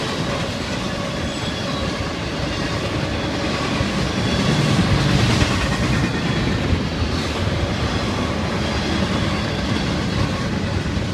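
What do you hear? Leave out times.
Double-stack intermodal container train rolling past close by.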